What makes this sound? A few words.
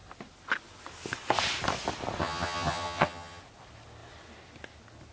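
cat rubbing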